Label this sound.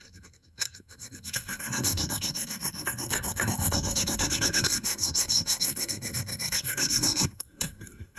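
rubbing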